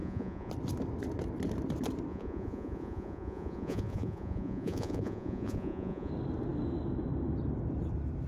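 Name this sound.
boat knocks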